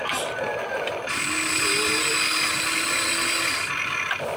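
Huina 1593 remote-control excavator's electric motors whirring as the boom and bucket move to dump sand. A steady hum sets in about a second in, and there is one sharp click near the end.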